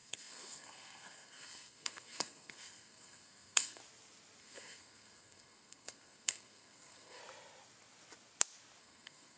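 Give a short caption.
Sharp, irregular pops and snaps, about a dozen spread unevenly, typical of a wood campfire crackling.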